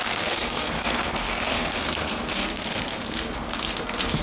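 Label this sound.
plastic bag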